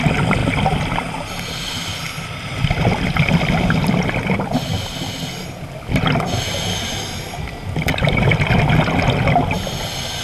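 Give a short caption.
Scuba diver breathing underwater through a regulator.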